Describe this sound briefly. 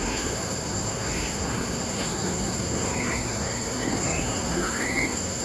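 Insects droning steadily in several constant high tones.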